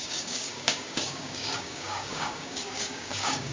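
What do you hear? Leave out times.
Hands rubbing and raking oiled semolina pellets (berkoukech) across a tray: a dry, scratchy rustle in repeated strokes, with a few sharp clicks.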